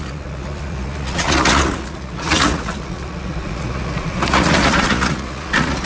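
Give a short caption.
Steady low hum of an idling vehicle engine.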